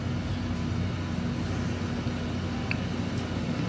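Steady low background hum, like a distant engine running.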